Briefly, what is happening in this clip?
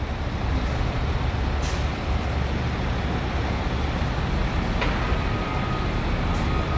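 Steady low rumble of street traffic, with cars driving past.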